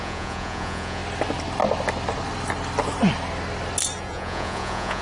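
Scattered light clicks and knocks of a drain inspection camera's push cable being handled at the edge of a drain pit, the loudest about two seconds in, with a brief sharp hiss about four seconds in over a steady low hum.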